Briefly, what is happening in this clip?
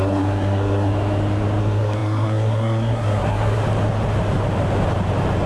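Yamaha XJR1200's inline-four engine running steadily under way at road speed, its pitch creeping slowly up in places, with wind rushing over the microphone.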